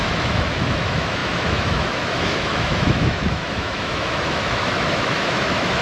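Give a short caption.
Wind buffeting the microphone in low gusty rumbles.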